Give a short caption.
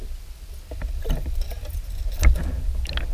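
Muffled sound picked up by a camera under the water.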